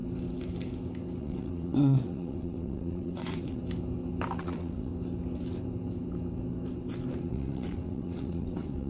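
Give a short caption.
Close-up chewing and biting into a soft egg, bacon and sausage English-muffin sandwich, with scattered wet mouth clicks over a steady low background hum.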